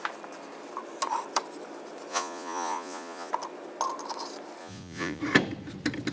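Cast-iron brake drum and hub assembly being slid onto a forklift axle: scattered metal clinks and short scrapes as the splined shaft and wheel studs are worked into the housing.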